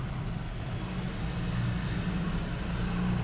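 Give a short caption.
Steady, deep outdoor rumble with a fainter hiss above it, unbroken throughout; no single event stands out.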